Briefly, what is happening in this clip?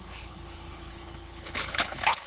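Forklift engine running steadily with a constant hum, as the steel jib crane rigged to it is lifted.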